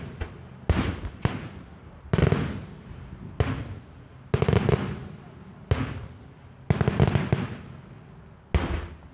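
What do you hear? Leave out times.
Daytime fireworks.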